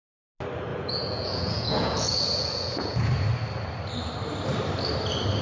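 Basketball game sounds on a hardwood court in a large echoing gym: the ball bouncing with dull thuds and sneakers squeaking in short high squeals. It starts abruptly a little under half a second in, with a sharp knock about two and a half seconds in followed by a heavy thud.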